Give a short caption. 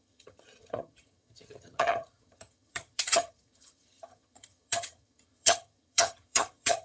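A long kitchen knife chopping repeatedly into a coconut's husk and shell, partly on a wooden chopping board.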